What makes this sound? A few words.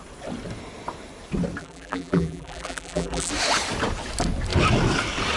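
boat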